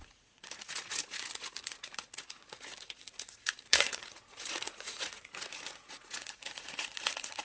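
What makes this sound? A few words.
plastic bag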